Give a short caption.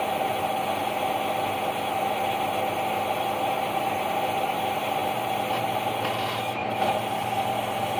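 Steady drone of farm machinery chopping corn: a forage harvester's and tractor's diesel engines running at a constant speed, with a steady high whine over the drone.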